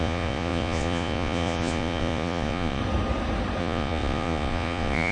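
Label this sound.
train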